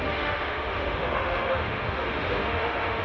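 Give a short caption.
Boeing 777-300ER's twin GE90 turbofan engines running loud on the runway.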